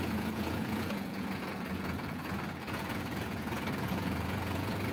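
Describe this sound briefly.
Sonalika DI 750 tractor's diesel engine running steadily as the tractor drives, heard close up from the driver's seat.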